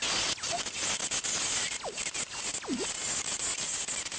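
Benchtop drill press cutting into a metal part clamped in a drill vise: a scraping, hissing cut broken by irregular clicks, with two short falling squeaks from the bit about two and three seconds in.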